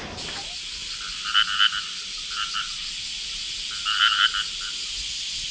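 Short rasping, croak-like animal calls in three clusters over a steady high hiss of outdoor ambience.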